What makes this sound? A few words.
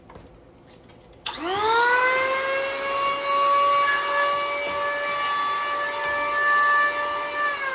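hand planer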